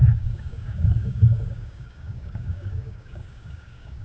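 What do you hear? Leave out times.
Wind buffeting the microphone and water moving around a small boat make a steady low rumble.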